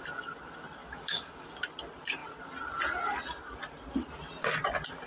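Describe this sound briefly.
Scattered clicks and cracks of a cooked mud crab's shell being handled and pulled apart by hand.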